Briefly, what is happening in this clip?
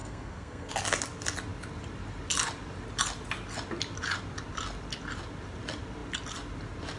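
Close-up biting and chewing of a raw sweet mini bell pepper.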